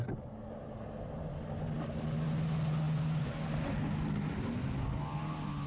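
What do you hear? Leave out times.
Jet ski engine running hard.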